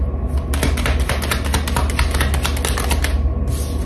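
Tarot deck being shuffled by hand: a quick, dense run of card clicks and flicks from about a second in until near the end.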